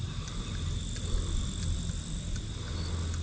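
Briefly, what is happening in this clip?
Wind rumbling on the microphone, swelling and easing in gusts, with a faint steady high-pitched tone underneath.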